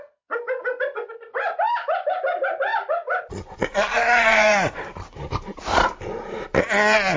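Spotted hyena calling: a quick run of short pitched calls, about seven a second, then from about three and a half seconds in louder, harsher, drawn-out calls that fall in pitch.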